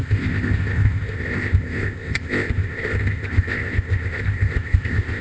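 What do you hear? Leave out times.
Streetstock race car engine heard from inside the cockpit.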